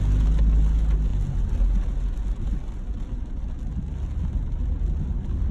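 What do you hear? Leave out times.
Heavy rain drumming on a car's roof and windshield, heard from inside the cabin, over a deep low rumble that swells and fades a couple of times.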